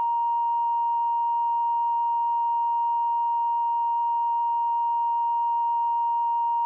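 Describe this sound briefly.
1 kHz line-up reference tone, the test tone recorded with colour bars at the head of a videotape: one steady, unbroken pure pitch at an even level.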